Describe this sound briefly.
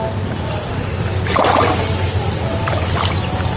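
Handling noises as a small freshly caught tilapia is unhooked by hand.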